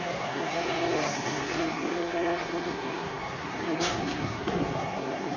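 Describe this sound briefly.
Vertical hydraulic metal-chip briquetting press running: the steady hum of its hydraulic pump unit.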